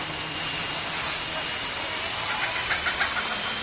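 Steady outdoor background noise with a faint high whine. A quick run of short high chirps comes between about two and a half and three and a half seconds in.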